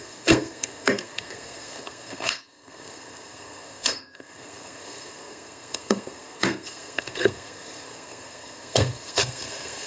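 Handling noise from a wooden coil-ignition battery box: a string of about ten sharp clicks and knocks, spaced irregularly, as its lid and metal crocodile-clip leads are moved about.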